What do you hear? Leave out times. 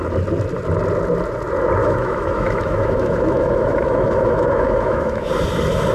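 A scuba diver breathing through a regulator underwater.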